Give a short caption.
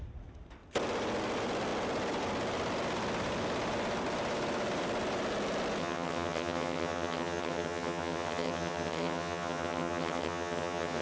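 Machine gun firing on a film set: a few sharp bangs.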